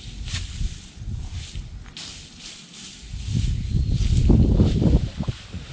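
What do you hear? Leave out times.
Dry straw mulch rustling and crackling as it is handled by gloved hands, with knocks and bumps as the camera is set down near the ground.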